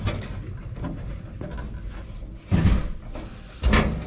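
Hands working inside an espresso machine's open base: faint rustling, then two dull knocks about three and four seconds in.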